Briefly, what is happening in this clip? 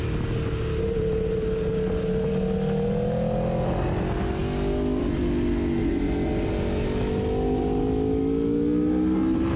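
Four-cylinder superbike engine under way at speed. The revs hold steady for stretches, climb, and drop suddenly several times, as with throttle changes and gear shifts.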